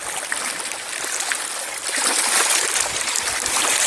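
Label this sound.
lake waves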